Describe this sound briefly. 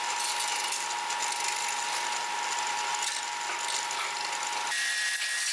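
Wood lathe running with a hand-held gouge cutting and scraping the inside of a spinning wooden blank, a continuous hiss of cutting over the lathe's steady whine.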